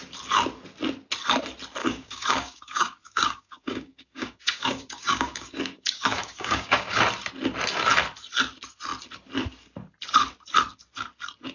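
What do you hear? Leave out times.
Clear ice cubes being bitten and chewed: a rapid run of crisp crunches and cracks.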